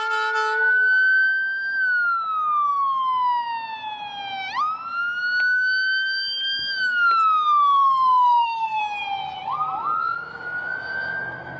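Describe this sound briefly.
Dallas Fire-Rescue siren wailing.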